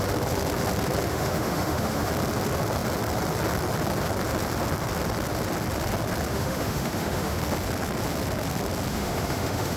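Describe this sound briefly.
A motorcycle cruising at highway speed in fifth gear: steady rushing wind noise with the engine running underneath. A faint pitched hum rises out of the noise a couple of times.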